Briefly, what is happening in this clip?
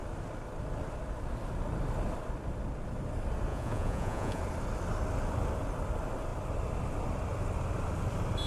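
KTM 390 Duke's single-cylinder engine running under steady wind rumble and traffic noise while riding in city traffic, heard on the rider's microphone.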